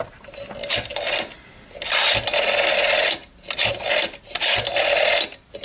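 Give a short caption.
Rotary telephone dial being pulled round and let go again and again.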